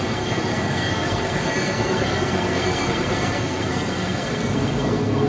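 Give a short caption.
Diesel locomotive running as it slowly pulls a passenger train by.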